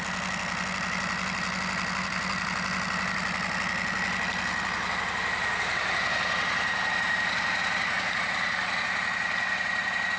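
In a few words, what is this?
motorcycle engine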